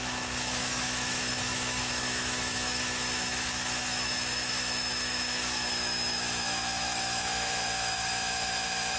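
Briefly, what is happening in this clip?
Electric motor of a fixed-wing FPV aircraft spinning its propeller at low throttle, drawing about 3 amps on the bench: a steady whine of several tones over a hum.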